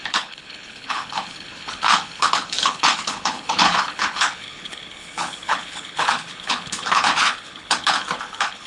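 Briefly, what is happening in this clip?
A dog working a plastic Nina Ottosson treat puzzle on a hard floor, with irregular clattering and knocking of the plastic cones and board as it noses pieces out and moves them about.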